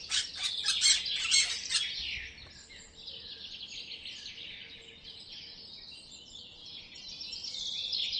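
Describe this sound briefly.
Small birds twittering and chirping high and continuously, opening with a rapid run of sharp chirps.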